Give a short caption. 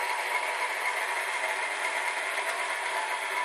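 A stand mixer's electric motor running steadily with a dough hook kneading beignet dough, giving a quiet, even whine.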